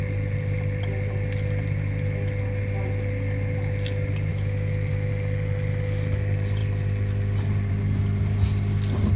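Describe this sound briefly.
Reef-tank calcium reactor running: a steady recirculation-pump hum with water moving and faint fizzing ticks inside the chamber.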